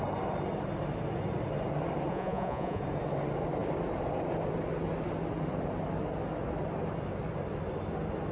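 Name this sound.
engine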